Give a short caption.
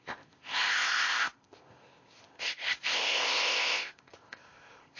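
A person blowing up a balloon by mouth.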